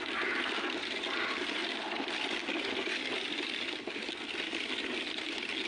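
Hard plastic wheels of a child's ride-on toy car rattling and clattering steadily as it is pushed over concrete paving blocks.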